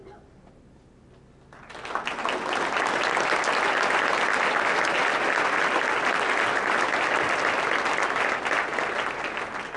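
Audience applauding. It starts about two seconds in, builds quickly, holds, and fades near the end.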